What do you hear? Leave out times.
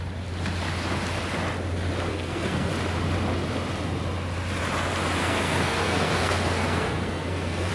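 Surf breaking on a sandy beach.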